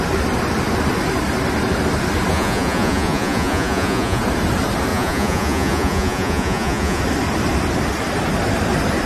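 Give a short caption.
Typhoon-driven surf crashing and rushing over a seawall, with strong wind gusting on the microphone.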